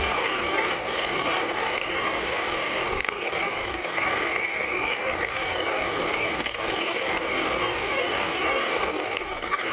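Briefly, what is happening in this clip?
Onboard sound of an HPI Mini Trophy RC truck with a VXL-3s brushless system driving fast over rough asphalt: motor and gear whine under a loud rush of tyre and wind noise.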